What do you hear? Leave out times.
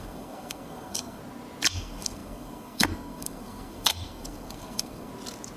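Fingers poking and pressing thick, glossy slime in a plastic tub, giving sharp clicking pops from air pockets in the slime.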